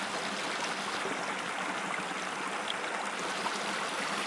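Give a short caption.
Shallow spring-fed stream running over rocks and through waterweed into a pool: a steady rushing and burbling of water.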